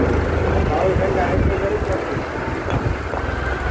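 Wind rumbling on the microphone, with faint voices and a few sharp clicks near the end.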